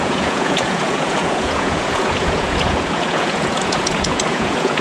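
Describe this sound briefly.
A small flow of mountain spring water running down a mostly frozen waterfall: a steady trickling rush, with a few faint clicks.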